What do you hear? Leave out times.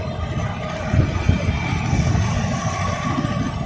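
City street traffic: scooter, motorcycle and auto-rickshaw engines running as they pass, a steady hum of mixed engines.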